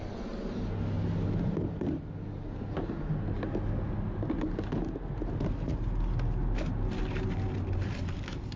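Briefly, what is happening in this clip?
Counter handling sounds: a plastic lid pressed onto a paper coffee cup and the clip latches of a plastic food tub snapped open, heard as scattered clicks and knocks.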